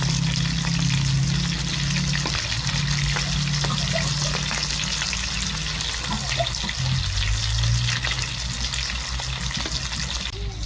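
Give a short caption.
Pieces of dough deep-frying in oil in a wide metal pan, sizzling and crackling steadily.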